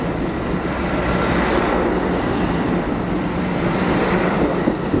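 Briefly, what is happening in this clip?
Amtrak Pacific Surfliner bilevel passenger cars rolling past at close range: a steady rumble of wheels on rail with a few clacks over rail joints.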